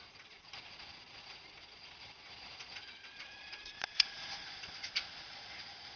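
Roller coaster train climbing the chain lift hill, with faint mechanical clicking from the lift. Partway through, two sharp, louder clicks about a second apart come as the train tips over the crest.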